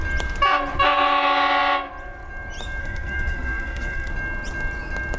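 Horn of the NR-class diesel locomotive leading the Overland, sounded once about half a second in as a multi-note chord lasting about a second and a half.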